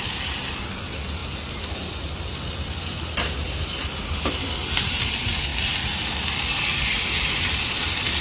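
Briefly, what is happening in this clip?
Ribs, chicken and sausages sizzling on a barbecue grill over glowing coals, a steady hiss.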